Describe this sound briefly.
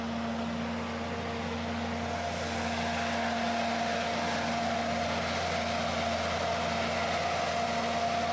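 A vehicle engine idling steadily: a constant hum with a few steady tones and no change in speed.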